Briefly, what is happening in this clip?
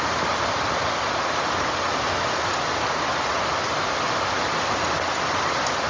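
Steady rushing of a river.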